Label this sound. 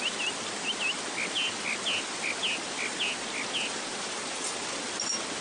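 stream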